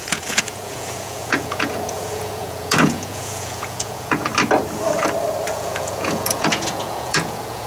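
Scattered sharp clicks and taps of a hand tool working the metal electrical terminals on a truck's firewall, over a faint steady background hum.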